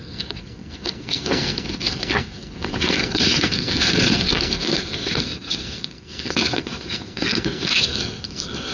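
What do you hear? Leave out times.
Rustling and sliding of a glossy paper DVD booklet and cardboard fold-out case as they are handled and opened, in irregular clusters of crinkles and light clicks.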